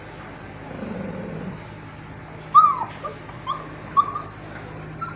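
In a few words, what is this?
dog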